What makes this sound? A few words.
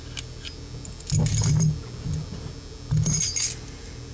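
keys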